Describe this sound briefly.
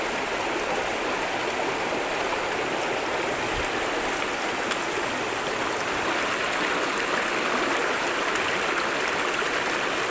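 Shallow rocky river running steadily, water rushing and babbling over stones.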